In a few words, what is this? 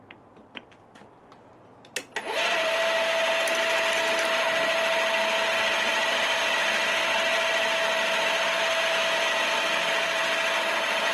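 milling machine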